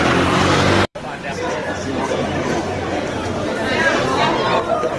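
A motor scooter's engine running as it passes close by. It cuts off abruptly, and a crowd of people chattering follows.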